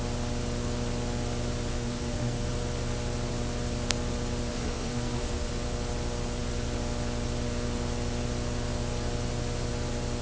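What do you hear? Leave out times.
Steady electrical mains hum with hiss, unchanging throughout.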